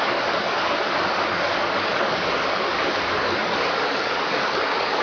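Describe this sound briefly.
Rushing water.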